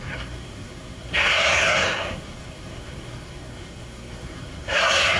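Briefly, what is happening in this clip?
Sliding paper trimmer.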